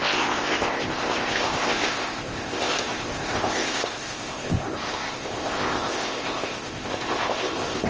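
Leaves and tall grass rustling and swishing continuously as someone pushes through dense undergrowth, with scattered small snaps and knocks.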